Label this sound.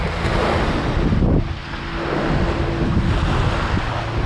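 waves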